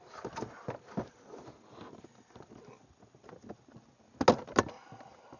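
Plastic panels of a YakAttack BlackPak Pro crate knocking and clicking against each other as the last, tricky side panel is worked into place, with two sharp snaps a little before the end.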